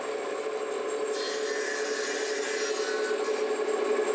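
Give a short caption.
Woodworking machinery running steadily.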